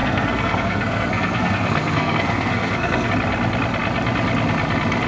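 Boat engine idling steadily.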